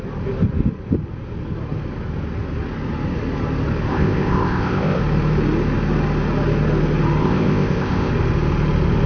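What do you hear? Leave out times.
John Deere utility tractor's diesel engine running steadily at low speed while it tows a utility trailer, with a few short knocks along the way.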